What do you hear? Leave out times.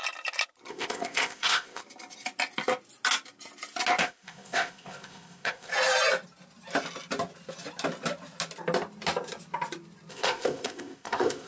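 Workshop tool work.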